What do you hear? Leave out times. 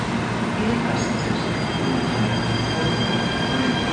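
Third-generation Athens Metro electric train pulling out of an underground station and gathering speed: a steady rumble.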